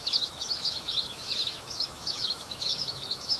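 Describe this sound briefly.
Small birds chirping continuously in the background.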